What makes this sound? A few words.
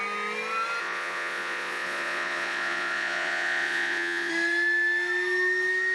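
ducted fan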